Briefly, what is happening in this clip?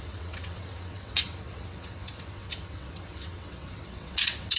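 Sharp plastic clicks and taps from a Honda Vario 150 headlight housing and its chrome reflector being handled and fitted together during a projector retrofit: a few scattered ones.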